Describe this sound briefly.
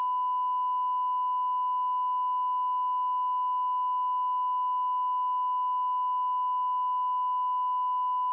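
Broadcast line-up test tone accompanying colour bars: a single steady 1 kHz sine tone held at one pitch and level, unbroken.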